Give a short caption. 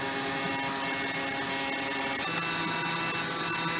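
Variable-speed lathe motor running with a steady whine while a bowl is polished with a paper towel.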